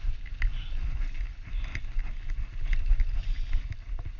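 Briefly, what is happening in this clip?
Mountain bike riding fast down a rough, leaf-covered dirt trail: wind rumbling on the bike-mounted camera's microphone over tyre noise, with frequent sharp clicks and rattles from the bike over the bumps.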